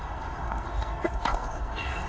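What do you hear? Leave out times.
Tennis balls struck by racquets during a rally drill.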